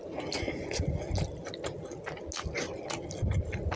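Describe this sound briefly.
Close-up mukbang eating sounds: wet chewing and lip-smacking of rice and fish curry eaten by hand, with frequent sharp mouth clicks, and fingers squishing rice into the gravy.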